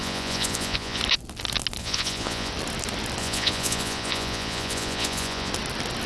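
Steady faint hiss with small clicks scattered through it. There is one sharper click about a second in, after which the hiss briefly drops away.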